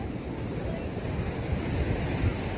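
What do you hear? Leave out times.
Ocean surf washing onto a sandy beach, with wind gusting on the microphone, at a steady level. Faint voices of people on the beach.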